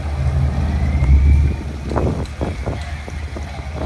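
Low rumble of a motor yacht's engines manoeuvring while docking, mixed with wind on the microphone. The rumble swells about one and a half seconds in, then drops, followed by a few short knocks.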